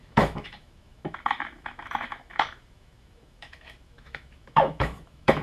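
Brass .44 Magnum cases clicking and clacking as they are slid into the shell holder of a single-stage reloading press, run up into the expander die to bell the case mouths, and set back into a plastic loading block. The clicks come in uneven clusters, with sharp louder knocks about half a second in and twice around five seconds.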